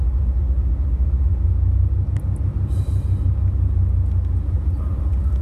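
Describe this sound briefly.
Pickup truck engine running at low revs with a steady low rumble, heard from inside the cab as the truck creeps down a rocky dirt trail.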